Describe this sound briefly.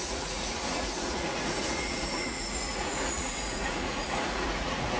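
Freight train passing a grade crossing close by, heard from inside a car.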